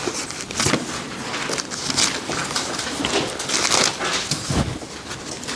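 Pages of a Bible being turned at a lectern: a few soft paper rustles and light handling noises spaced a second or more apart, the loudest about three and a half seconds in, with a brief low thump just after it.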